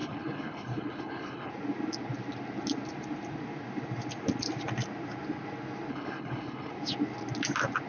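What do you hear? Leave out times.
Scattered small clicks, taps and scratches of hands handling a roll of thermal tape and small tools on a workbench.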